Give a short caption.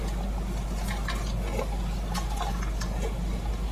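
Steel spoon scooping a dry namkeen mixture of crisp flattened-rice flakes, peanuts and fried sev from a steel bowl onto a steel plate: scattered light clicks and rustles of the flakes and of spoon on steel, over a steady low hum.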